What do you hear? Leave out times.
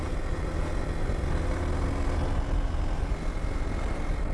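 Motorcycle engine accelerating, its revs rising and dropping back several times as it goes through the gears, under heavy wind noise on the microphone.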